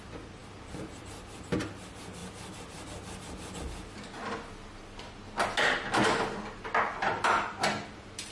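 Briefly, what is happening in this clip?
Scattered clinks and knocks of hard kitchen items being handled and set down, with some rubbing, while a gas stovetop is cleaned.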